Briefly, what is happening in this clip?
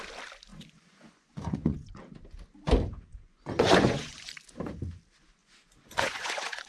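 Water sloshing and splashing around a small boat.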